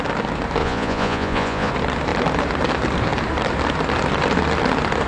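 Steady rain falling, an even hiss of many small drops pattering on surfaces.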